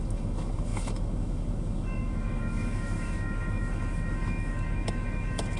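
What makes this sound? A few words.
train horn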